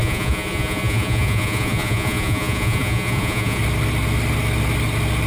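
Steady drone of a jump aircraft's engines heard from inside the cabin, holding an even pitch and level throughout.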